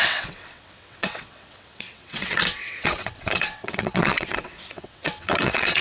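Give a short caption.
Handling noise from a hand-held iPod and camera: irregular clicks, taps and rustling.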